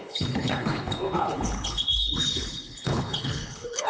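Basketball game in a large gym: a basketball bouncing on the court and players' voices, echoing in the hall, with a short high squeak about two seconds in.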